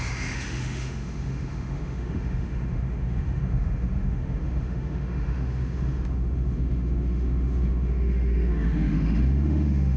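Car engine and road noise heard from inside the cabin of a moving car: a steady low drone that rises in pitch and grows louder near the end as the car speeds up.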